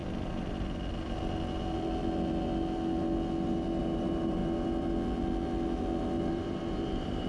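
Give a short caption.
Small motorcycle engine running steadily while being ridden, its pitch shifting only slightly.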